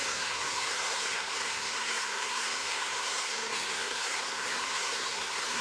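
Handheld power tool running steadily under load as it mills angelique hardwood timber: a loud, even hiss with a slightly wavering whine.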